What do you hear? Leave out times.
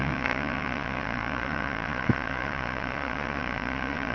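Safari jeep engine idling steadily.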